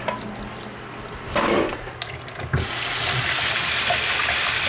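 A short splash about one and a half seconds in, then a kitchen tap is turned on and runs steadily into a stainless steel sink, rinsing drained canned lentils in a mesh strainer.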